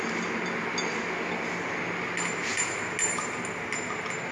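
Glass test tubes clinking a few times as they are shaken, over a steady low hum.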